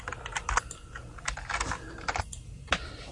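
Computer keyboard typing: soft, irregular key clicks.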